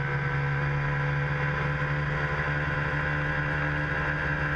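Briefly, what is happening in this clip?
KTM 125 Duke's single-cylinder four-stroke engine running under way, heard from on the bike.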